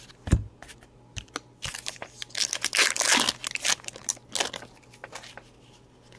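A trading-card pack wrapper being torn open and crinkled: a crackling rustle about two to four seconds in, after a few light clicks and taps of cards being handled.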